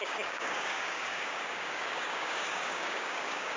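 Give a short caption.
Steady wash of ocean surf with wind noise.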